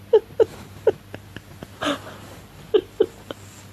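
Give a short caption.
A girl making short, high whimpering sobs, about six sharp yelps spread out.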